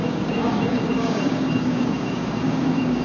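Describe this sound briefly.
Steady restaurant room noise.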